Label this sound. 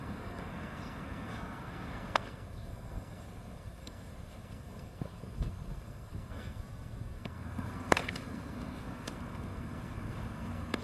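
baseball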